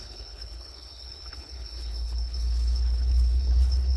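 Crickets chirring steadily in a high-pitched night chorus. A low rumble builds from about halfway, becomes the loudest sound, and cuts off suddenly just before the end.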